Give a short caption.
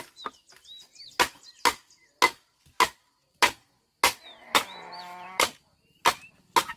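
Steady chopping.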